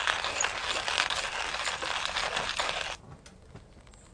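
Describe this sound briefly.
Stainless-steel hand coffee grinder: a few light metal clinks.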